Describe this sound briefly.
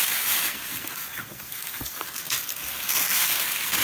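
Plastic packaging crinkling and rustling in irregular bursts as a new dog bed is unwrapped.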